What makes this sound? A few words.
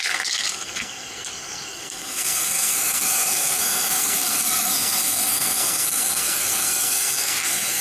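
spray can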